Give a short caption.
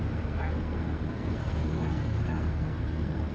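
Steady low hum of distant road traffic, with faint short calls from the ducks on the water several times.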